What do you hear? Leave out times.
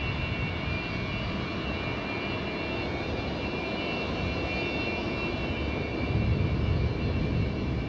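Antonov An-124's four D-18T turbofan engines running at low power as the aircraft taxis.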